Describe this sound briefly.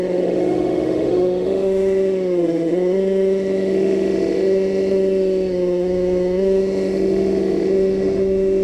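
Simulated V8 engine sound from a Reely V8 sound module in a 1:10-scale RC crawler, played through its small onboard speaker.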